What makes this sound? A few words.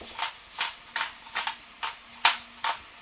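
pepper mill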